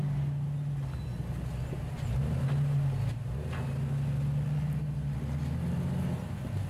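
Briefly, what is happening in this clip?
Engines of rock-crawling Jeep Wranglers running at low revs, their pitch rising and falling as the Jeeps pick their way over boulders, with a few faint clicks.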